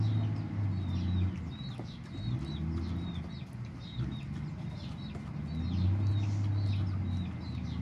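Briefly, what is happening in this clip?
Chickens clucking low in drawn-out stretches.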